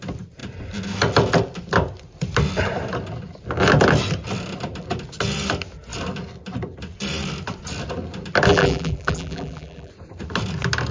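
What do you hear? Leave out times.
Steel pipe wrench working on a seized brass tub drain pipe: irregular metal-on-metal scraping, clicking and knocking as the jaws grip and slip.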